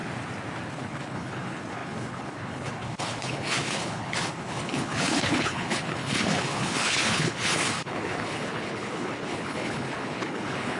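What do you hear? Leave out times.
Steady wind blowing through woodland.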